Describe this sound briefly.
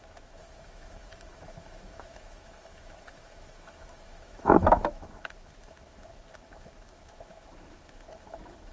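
Underwater ambience picked up through a diving camera housing: faint scattered crackling clicks over a faint steady hum.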